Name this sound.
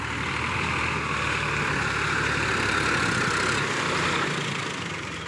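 tractor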